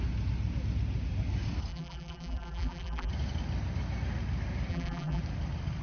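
Steady, deep exhaust rumble of a classic AMC Javelin with side-exit pipes rolling slowly past at low speed.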